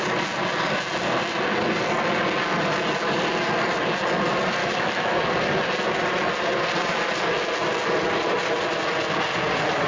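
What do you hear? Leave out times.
Sukhoi T-50 (PAK FA) fighter's twin AL-41F1 turbofans at high power during a display manoeuvre: loud, continuous jet noise with a slowly wavering, sweeping tone as the aircraft moves.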